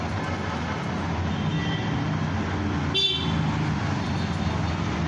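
Steady background traffic noise with one short, high toot about halfway through.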